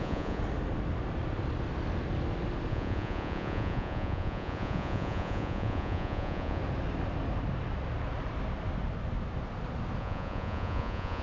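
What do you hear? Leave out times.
Riding on a motorcycle taxi through city traffic: the motorcycle's engine running under a steady low road rumble, with the engines of surrounding vehicles rising and falling in pitch.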